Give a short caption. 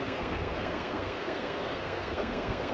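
Steady rush of flowing creek water.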